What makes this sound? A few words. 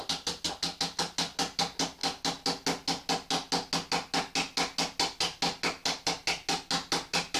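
mould tapping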